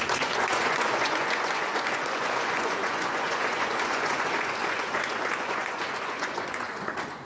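Audience applauding for a graduate: many hands clapping, starting suddenly and dying away near the end.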